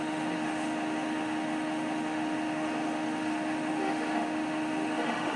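Hoover H-Wash 300 front-loading washing machine running mid-wash with water in the drum, giving off a steady motor hum.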